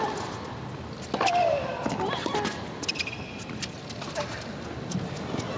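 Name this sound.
tennis ball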